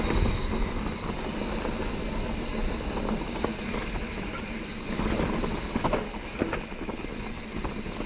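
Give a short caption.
YT Capra mountain bike riding down a rough, rocky dirt singletrack: continuous rumble of tyres on loose rock and the bike rattling, with wind rushing over the microphone.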